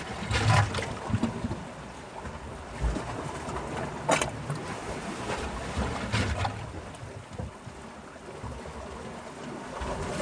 Unnamed Road, Kandanos Selinos, Greece - Mild waves on rocky beach